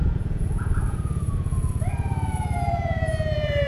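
Emergency vehicle siren wailing: each wail jumps up quickly and then slides slowly down in pitch, several times over. Beneath it runs the low rumble of a motorcycle engine and road noise.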